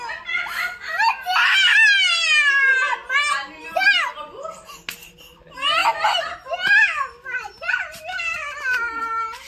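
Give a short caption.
A young girl crying loudly, in long high wails that slide down in pitch, broken by shorter sobbing cries.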